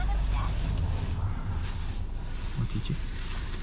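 Low, steady rumble of a car idling, heard inside the cabin, with a brief murmur of a voice about three seconds in.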